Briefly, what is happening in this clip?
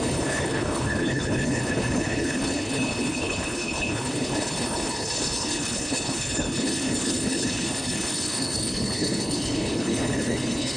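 Freight train boxcars rolling past with a steady rumble, their wheels squealing in thin high tones that come and go.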